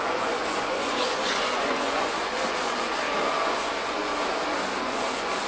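Steady hand rubbing: a cloth pad wiped back and forth over a car's painted sheet-metal body panels in prep for primer, with a brief louder scrape near the end.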